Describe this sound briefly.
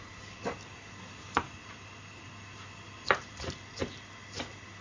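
Kitchen knife slicing a small piece of food on a plastic cutting board: seven separate knocks of the blade on the board, irregularly spaced, over a faint steady hum.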